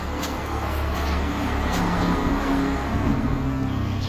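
A motor vehicle's engine running close by, its hum getting louder toward the middle and then easing off, with its pitch shifting as it goes.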